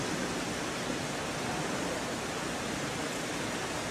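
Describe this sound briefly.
Steady, even background hiss with no distinct sound in it.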